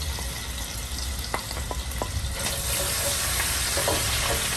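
Hot oil sizzling in a pan with whole spices frying in it, with a few light clicks of a wooden spatula. About two and a half seconds in the sizzle grows louder as ginger paste goes into the hot oil and is stirred.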